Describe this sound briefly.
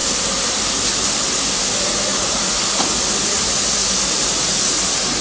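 Steady hiss of workshop and machine background noise, with a few hard knocks and clacks as plastic buckets are handled and fitted onto the bucket screen printer's holder.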